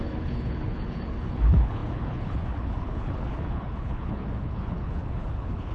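Steady road and wind noise of a car driving along a motorway, with one short, loud low thump about one and a half seconds in.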